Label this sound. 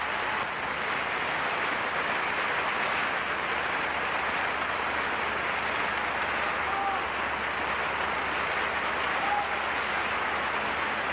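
audience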